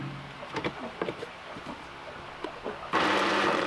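Small clinks and knocks as ice goes into a countertop blender jug and the lid goes on. About three seconds in, the blender motor starts abruptly and runs loud and steady, blending ice into a thick coconut-banana smoothie.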